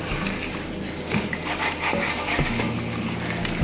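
Pork belly pieces being turned and rubbed by hand in a wet marinade in a stainless steel bowl: soft squelching and rubbing, with a few light clicks of a metal spoon against the bowl.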